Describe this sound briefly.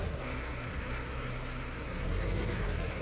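Diesel engine of a Bull backhoe loader running under load, revving up and easing off several times as the front loader bucket lifts and tips soil.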